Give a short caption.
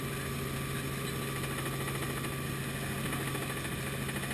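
Steady drone of a light helicopter's engine and rotor, heard inside the cabin.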